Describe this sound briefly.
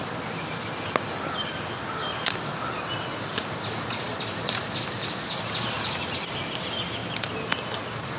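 A small bird chirping repeatedly outdoors.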